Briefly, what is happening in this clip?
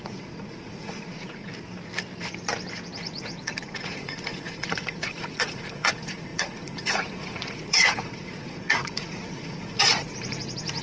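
A metal spatula and a wire strainer knock and clink against a metal wok as blanched water spinach is stirred and scooped out of boiling water, with some water sloshing.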